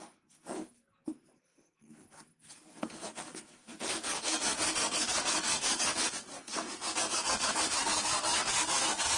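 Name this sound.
sanding block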